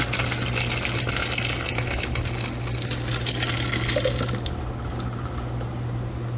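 Hot water and cooked elbow macaroni pouring from a saucepan into a plastic colander in a sink, splashing and draining through it. The pour stops about four and a half seconds in.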